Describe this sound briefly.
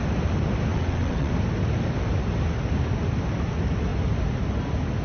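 Niagara Falls and the river rapids at its brink rushing: a loud, steady, unbroken noise of falling and churning water.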